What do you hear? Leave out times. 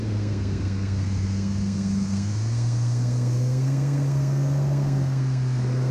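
Yamaha WaveRunner personal watercraft engine running at a steady cruise over the rush of water and wind.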